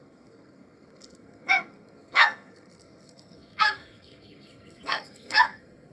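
Young puppy barking: five short, high-pitched yaps, two close together, a single one, then two more close together.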